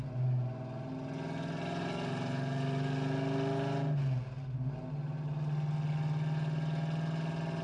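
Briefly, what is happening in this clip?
Exhaust of a 1965 Ford Mustang's mildly built 289 V8, breathing through full-length headers, an X-pipe and Black Widow Venom 250 mufflers, pulling through the gears. The engine note rises under acceleration and falls back again several times.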